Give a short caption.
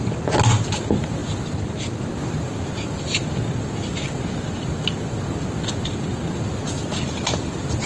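Scattered small clicks and taps from handling an electric airsoft pistol's frame and its wiring.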